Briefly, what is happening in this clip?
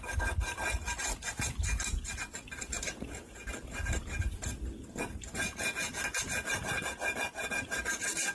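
Cicadas buzzing in a rapid, pulsing rasp that runs on without let-up.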